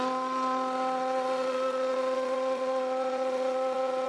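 JET JJP-8BT jointer/planer's 13-amp motor and 9000 RPM cutterhead running unloaded with a steady, even whine, no board in the cutters yet.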